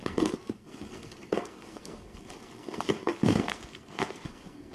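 Plastic bubble wrap being slit with a knife and pulled apart by hand, crinkling and rustling, with a few sharp crackles.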